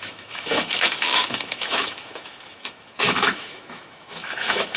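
Footsteps crunching and scraping over loose brick and stone rubble: a few irregular crunches, the loudest a little after three seconds in.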